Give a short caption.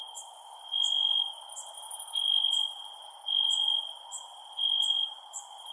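Crickets chirping.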